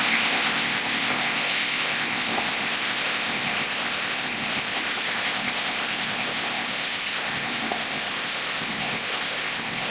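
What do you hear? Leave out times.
Steady splashing of many streams of falling water running down a surface.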